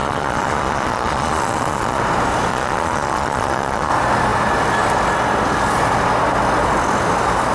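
Steady, unbroken din of city traffic: a wash of road noise with no single vehicle standing out.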